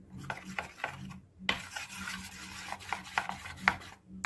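Metal spoon stirring a flour-and-water batter in a small steel bowl, faint, irregular scraping strokes with a few sharp clinks against the bowl's sides.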